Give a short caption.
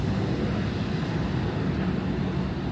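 Steady low outdoor rumble with a faint steady hum, from passing road traffic and the fast charger's equipment.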